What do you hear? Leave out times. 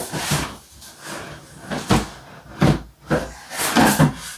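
Cardboard gift box being handled: a series of knocks and scrapes as the box is pulled across and its lid lifted off and set down.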